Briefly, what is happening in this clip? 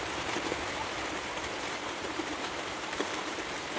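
Steady rain falling on a window pane, a continuous patter with scattered single drops ticking on the glass.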